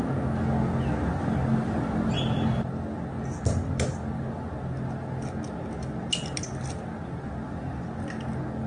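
An egg being tapped and cracked on the rim of a stainless steel mixing bowl, then the shell pulled apart: three sharp taps, two close together about three and a half seconds in and one more a couple of seconds later. A steady low hum runs underneath.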